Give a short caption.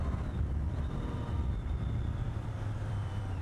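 Triumph Street Triple's three-cylinder engine accelerating hard up through the gears, its pitch climbing again and again and dropping at each shift, with wind rush underneath.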